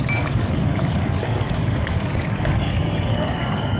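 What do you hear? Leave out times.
Chopped green chillies and tempering seeds sizzling steadily in hot oil in an iron kadai, with a spatula stirring and scraping the pan now and then.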